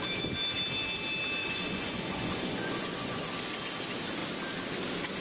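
Steady downpour of rain, with rolling thunder underneath and a few high ringing notes.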